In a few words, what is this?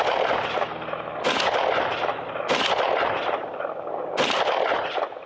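rifle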